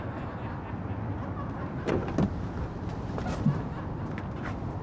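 Taxi car door sounds over a low, steady background: two sharp clacks a little after two seconds in, then a lighter knock at about three and a half seconds.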